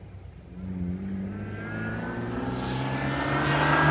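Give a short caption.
MG TF sports car's four-cylinder engine heard through its new muffler as the car approaches under acceleration.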